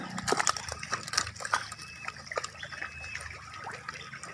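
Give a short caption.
Water splashing and trickling.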